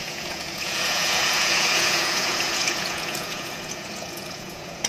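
Tamarind water being poured into a hot aluminium kadai of cooking brinjal pieces. A rush of pouring liquid swells about a second in, then fades away. There is one sharp knock near the end.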